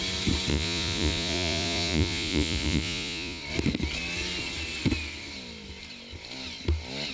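Small engine of an off-road vehicle running hard at steady revs, then easing off and picking up again near the end as it rides over a rutted snow track. Repeated knocks and rattles come from the bumps.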